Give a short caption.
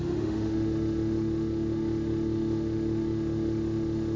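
Motorboat engine running steadily under way, with a fast low pulsing and a slight shift in pitch part way through.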